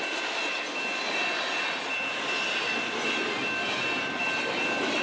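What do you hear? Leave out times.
Long freight train of tank cars, boxcars and double-stack container well cars rolling past, wheels clicking over the rail joints, with a thin steady high squeal from the wheels.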